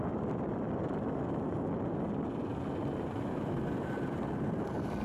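Police helicopter circling low overhead: a steady, loud rotor thrum with a fast, even beating chop.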